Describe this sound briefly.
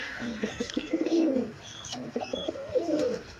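Domestic pigeons cooing.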